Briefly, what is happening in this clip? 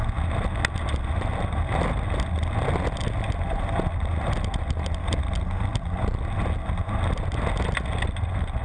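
Snowmobile engine running under load, loud and steady, with the track churning over dirt, heard close from a camera mounted on the sled's rear.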